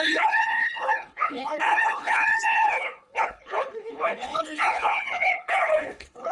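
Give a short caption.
A husky 'talking'.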